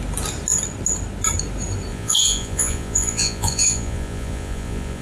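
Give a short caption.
A wire whisk clinking and scraping against glass bowls while plain yogurt is scraped out of a small glass bowl into the mixing bowl.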